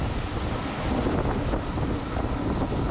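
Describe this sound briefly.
Passenger train running along the track: a steady rumble from the wheels and carriage, with wind noise on the microphone.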